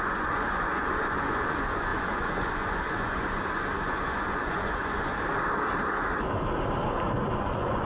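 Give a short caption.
Steady road noise of a vehicle cruising at freeway speed, tyres and wind running evenly.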